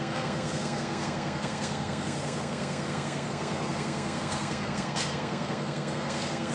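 A steady low machine hum made up of several held pitched tones, with a few faint short ticks about four and a half seconds in and near the end.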